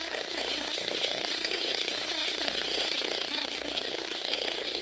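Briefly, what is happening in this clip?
Lego Technic six-legged walking robot running: its electric motor whirs steadily through a row of spur gears that drive the legs.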